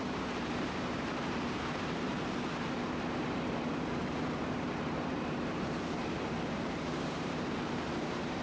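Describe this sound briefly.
Boeing 757 jet airliner rolling out on the runway just after touchdown: its two jet engines give a loud, steady rumble with a hum running through it as it slows down.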